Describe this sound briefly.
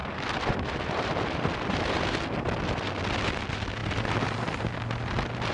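Wind buffeting the microphone of a camera carried on a moving motor scooter, a steady rush of noise with the engine and road noise underneath.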